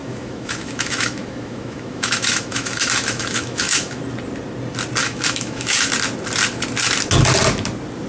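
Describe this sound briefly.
A speed cube being turned fast: bursts of rapid clicking from its layers, with short pauses between.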